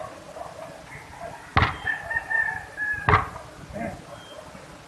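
A basketball bouncing on a concrete court: three sharp bounces about a second and a half apart, the first right at the start. Between the second and third bounces a rooster crows once in the background, a held call of about a second and a half.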